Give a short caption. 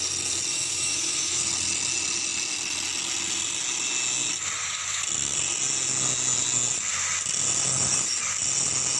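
Angle grinder grinding during heavy-equipment repair, running steadily with a high-pitched hiss.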